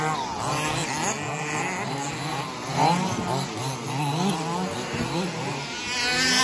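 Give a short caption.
Several radio-controlled 2WD buggies racing, their motors whining in overlapping tones that rise and fall as they accelerate and brake around the track.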